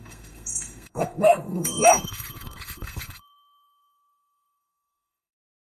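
A brief high squeak of the squeaky toy mouse, then two short dog barks and a bell-like ding whose tone rings on and fades.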